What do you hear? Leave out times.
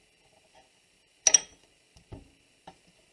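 A wooden dowel rolled back and forth over a lump of clay on a wooden board, with hands pressing and patting the clay. The dowel rattles as it rolls and knocks against the board in a run of thumps.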